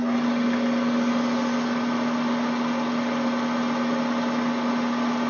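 Film projector running: a steady mechanical whir with a constant low hum.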